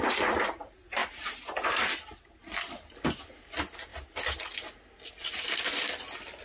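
Vinyl record sleeves, the paper inner sleeve and cardboard jacket, rustling and sliding as they are handled: a series of short dry swishes, with a sharper tap about three seconds in.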